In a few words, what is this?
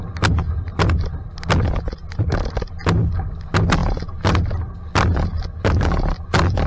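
canoe paddle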